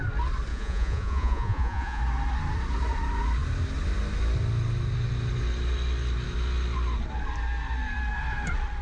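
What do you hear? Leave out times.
Toyota JZX100's straight-six engine revving up and falling back several times, heard inside the cabin while the tyres squeal through drifts, the squeal wavering in pitch.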